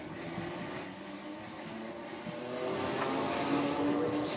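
Merseyrail Class 508 electric multiple unit running into the platform, its traction motors and gears whining and growing louder as it draws alongside. A steady high squeal runs over it.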